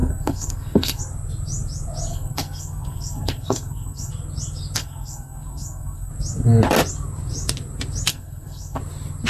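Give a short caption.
Mahjong tiles clacking sharply now and then as they are drawn and discarded onto the table, over the steady hum of an electric fan. Small birds chirp quickly and continually in the background.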